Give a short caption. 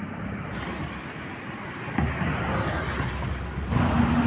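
Road traffic: a steady rush of passing vehicles.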